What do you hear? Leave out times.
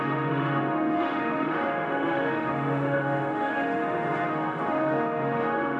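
Full peal of church bells from a bell tower: several bells swinging and striking in steady, overlapping, continuous ringing.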